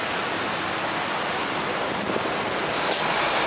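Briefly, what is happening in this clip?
Slow stop-and-go traffic of cars and diesel coach buses entering the Lincoln Tunnel: a steady mix of engine and tyre noise with a few short clicks.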